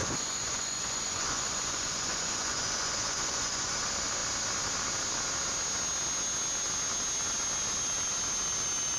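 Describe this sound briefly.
Angle grinder with a small disc running at speed, a loud steady high-pitched whine, while grinding down the edge of a metal sewing-machine ring. The whine dips slightly in pitch a couple of times as the disc meets the metal.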